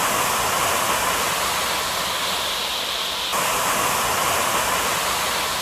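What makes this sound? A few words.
waterfall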